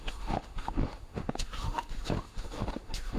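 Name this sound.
ice chewing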